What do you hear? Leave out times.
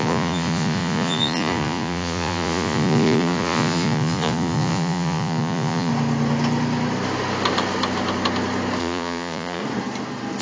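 Rock-crawling buggy's engine revving up and down under load as it climbs a boulder ledge, with a few sharp knocks scattered through.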